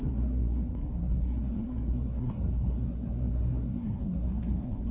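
A fishing boat's engine running steadily: a constant low drone with a steady hum above it.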